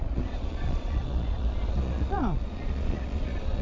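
Heavy wind rush on the microphone over the steady drone of a Triumph Tiger 850 Sport's three-cylinder engine, cruising at about 90 km/h. A brief voice is heard a little past halfway.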